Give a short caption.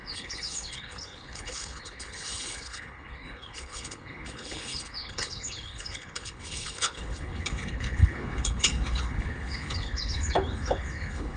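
Hand ratchet clicking in runs as bolts on a rusty engine's exhaust-manifold heat shield are worked loose.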